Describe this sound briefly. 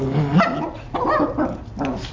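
Several Shih Tzus play-fighting and vocalising in short bursts, with a few sharp clicks.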